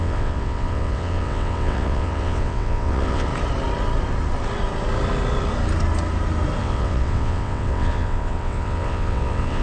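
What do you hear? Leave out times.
Yamaha Super Ténéré parallel-twin motorcycle engine running under way, over a steady deep rumble.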